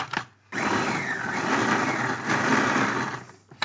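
Tefal food processor run in one pulse of about three seconds, its blade mixing crumbly biscuit dough with a little water. It starts a little under a second in and cuts off shortly before the end.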